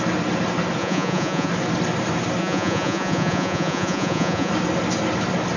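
Saltwater reef aquarium's water circulation: a steady trickling, bubbling flow of water.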